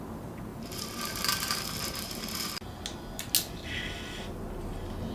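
DJI RS3 gimbal powering on and automatically unlocking its axes: a faint whir of its motors for about two seconds, then a sharp click and a few soft clicks.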